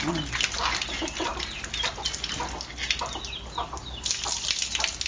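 Water sloshing and splashing in a steel basin as hands rub and rinse fresh egg noodles. About three and a half seconds in, a steady hiss of water running from a hand-pump spout into the basin joins in.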